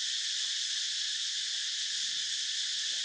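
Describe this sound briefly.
A steady chorus of forest insects: an even, high-pitched hiss that never pauses.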